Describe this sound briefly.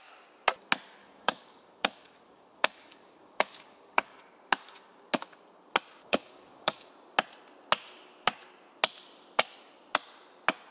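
Hatchet chopping into a wooden pole.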